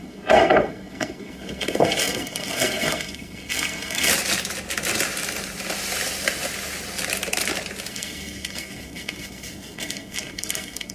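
Panko breadcrumb packaging crinkling and rustling as breadcrumbs are poured into a glass measuring cup, with a sharp knock about half a second in and a smaller one a moment later.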